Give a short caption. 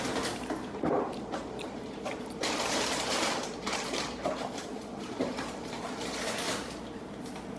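Shrimp being peeled by hand and chewed close to the microphone: crackling, clicking eating noises.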